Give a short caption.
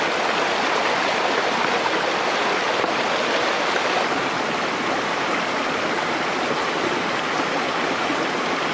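Shallow rocky stream running over stones in small cascades.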